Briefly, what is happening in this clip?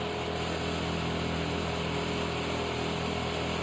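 Motorboat engine running steadily under way.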